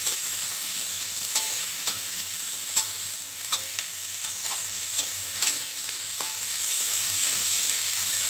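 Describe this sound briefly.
Sliced onions sizzling in hot oil in a stainless steel wok while a spatula stir-fries them, with frequent sharp scrapes and taps of the spatula against the wok, some ringing briefly.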